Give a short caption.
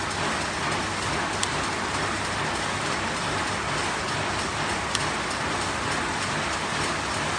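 Steady mechanical din of a running automatic prong snap button machine.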